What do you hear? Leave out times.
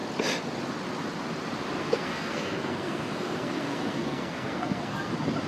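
Street traffic: cars driving slowly past at close range, a steady low rumble of engines and tyres.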